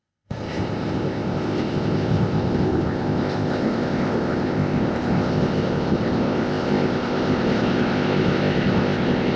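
Steady drone of a boat's engine mixed with wind and sea hiss, starting suddenly about half a second in after silence.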